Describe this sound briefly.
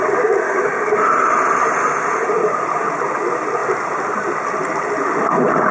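Underwater bubbling noise from a scuba diver's exhaled breath, muffled by the camera's underwater housing.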